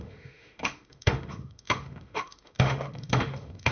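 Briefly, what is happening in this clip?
Knife blade stabbed again and again into the lid of a steel food can to punch it open.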